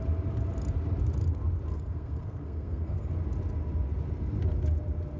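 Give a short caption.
Steady low rumble of a car's engine and tyres heard from inside the cabin while driving, with faint drifting pitched tones and scattered light clicks.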